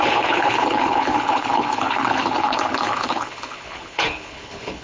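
Water boiling in an enamel kettle on a portable gas stove: a steady bubbling hiss with a faint hum, which stops suddenly a little before three and a half seconds in as the kettle is lifted off the burner. About a second later comes one sharp click, then a fainter one.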